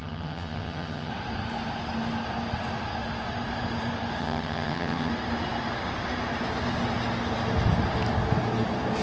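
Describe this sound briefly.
Electric commuter train running out of sight.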